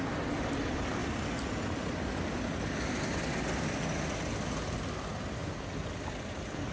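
City street ambience with steady road traffic noise from passing cars, and two brief clicks about a second in.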